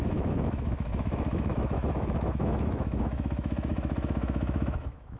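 Engine running steadily with a fast, even beat, then shut off about four and a half seconds in.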